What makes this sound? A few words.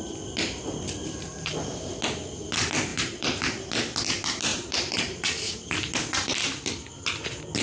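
fireworks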